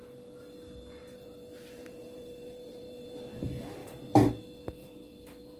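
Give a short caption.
Steady electrical hum.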